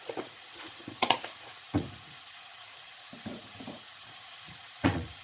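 Diced vegetables (onion, carrot, celery, peppers) sizzling steadily in oil in a nonstick wok, with a few sharp clicks and pops scattered through.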